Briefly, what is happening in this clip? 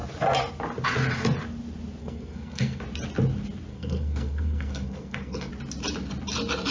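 Small clicks, taps and rubbing of hand tools and a circuit board: pliers and a soldering iron working on a speaker crossover board in a metal helping-hands clamp while the old fuse is taken out.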